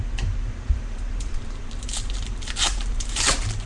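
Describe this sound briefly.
A baseball card pack's wrapper being torn open and crinkled.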